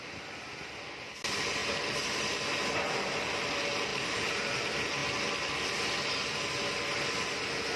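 Bridgeport CNC machining centre running a drilling cut under flood coolant: steady machining and coolant-spray noise with faint steady tones, getting suddenly louder about one and a half seconds in.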